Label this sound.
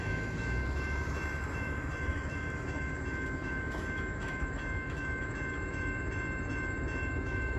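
crossing bell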